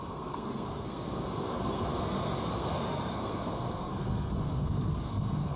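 A road vehicle passing: a low rumble that swells from about one and a half seconds in and is loudest about four and a half seconds in, over a steady hiss.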